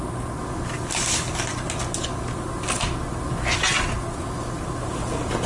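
A few faint clicks and rustles of hands handling things on a desk, with a sharper click about two and a half seconds in, over a low steady hum.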